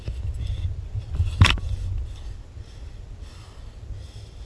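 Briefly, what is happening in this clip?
A climber's breathing in soft puffs over a low rumble of wind on the camera microphone.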